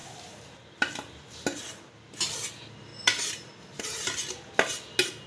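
A spoon scraping and clinking against a plate as a crumbly roasted flour mixture is pushed off it into a pan of sugar syrup: a string of sharp clinks and short scrapes, roughly one every half second to second.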